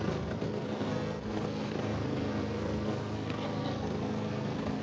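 Motorboat engine running at a steady drone, with a constant hiss over it.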